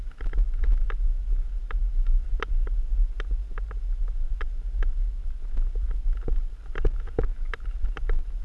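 Wind buffeting the GoPro microphone as a heavy low rumble. Over it come irregular sharp clicks and knocks, several a second, as a mountain unicycle rides over a rocky dirt trail.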